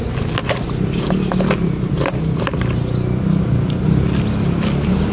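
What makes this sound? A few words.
peeler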